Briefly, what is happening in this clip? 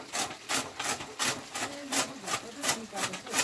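Hand-cranked chaff cutter chopping green leafy fodder.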